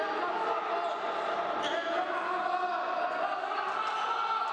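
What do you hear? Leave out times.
A basketball dribbling and bouncing on a hardwood gym floor, with players' voices calling out in an echoing gym.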